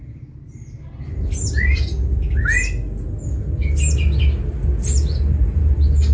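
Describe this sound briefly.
Sunbirds chirping: runs of short, very high, sharp chirps with a few rising whistled notes among them.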